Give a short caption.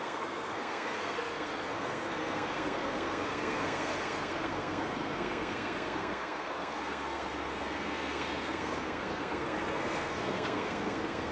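Steady jet engine noise from Airbus A320 airliners landing and taxiing.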